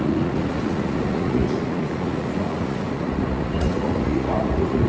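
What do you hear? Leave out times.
Steady rumbling background noise of a large hall, with faint, indistinct voices and a few soft knocks.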